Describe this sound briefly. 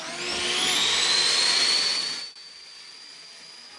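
Canister vacuum cleaner's motor spinning up with a rising whine and rushing air.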